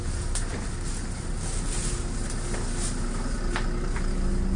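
Cabin noise inside a LiAZ 6213.22 articulated city bus: the engine runs with a steady low hum, and a few short rattles or knocks come from the body and fittings, the sharpest near the end.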